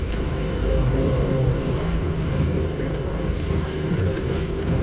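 Doosan forklift engine running steadily, a low even rumble heard from inside the cab.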